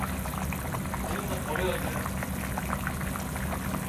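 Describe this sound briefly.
Doenjang jjigae (soybean paste stew) bubbling at a rolling boil in a pot, over a steady low hum.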